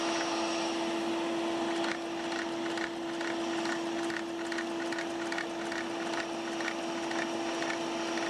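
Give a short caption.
Electric vacuum pump running with a steady hum, powering a Lego single-cylinder, double-acting beam engine.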